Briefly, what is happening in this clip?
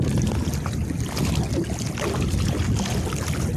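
Wind buffeting the microphone over the rush and splash of water against a board skimming across choppy sea.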